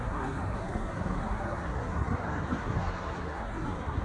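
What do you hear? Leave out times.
Steady road traffic noise: an even wash of passing vehicles with no single vehicle standing out.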